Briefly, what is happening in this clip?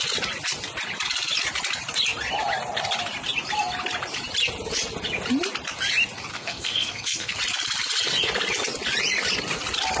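A flock of budgerigars chattering with dense, irregular high chirps and squawks, with some wing flapping as birds shift about.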